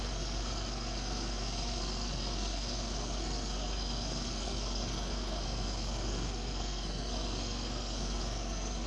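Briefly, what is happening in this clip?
Steady idling engine drone with a constant high whine over it, unchanging throughout.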